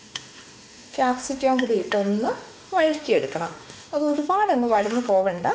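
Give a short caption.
Chopped onions and capsicum sizzling in hot oil in a nonstick kadai, stirred and scraped with a plastic spatula.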